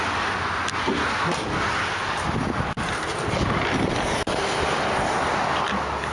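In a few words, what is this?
traffic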